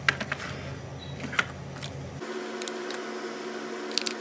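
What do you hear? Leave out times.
Hard plastic toy cars being handled and turned over, with scattered sharp clicks and taps of plastic against plastic and fingers. Under them runs a steady hum that changes abruptly several times.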